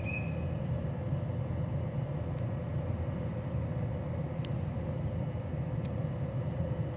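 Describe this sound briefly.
Railway station ambience: a steady low rumble with a constant hum.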